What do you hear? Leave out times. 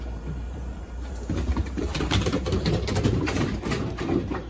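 Puppies playing: short low grunts and growls.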